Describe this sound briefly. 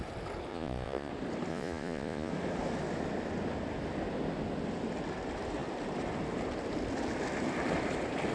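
Ocean surf washing and breaking against a rock ledge, a steady rushing noise, with wind buffeting the microphone. A few short sharp clicks stand out now and then.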